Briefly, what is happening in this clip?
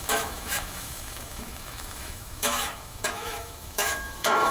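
Metal spatula scraping and knocking against a Blackstone steel griddle top as spinach, garlic and jalapeño fry in butter. A steady sizzle runs underneath a string of sharp scrapes.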